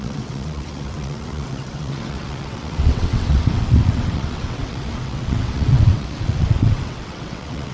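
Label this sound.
wind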